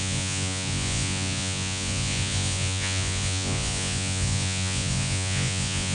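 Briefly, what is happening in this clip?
Steady rushing hiss of a waterfall pouring into a creek pool.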